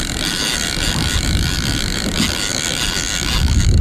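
Wind buffeting the camera microphone, a low rumble that gets heaviest about three and a half seconds in.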